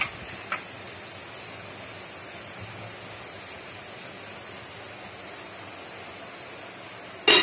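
Minced garlic and onion sizzling steadily in hot oil in a wok. A couple of light clicks come near the start, and about three-quarters of the way through there is one louder, ringing clank of kitchenware.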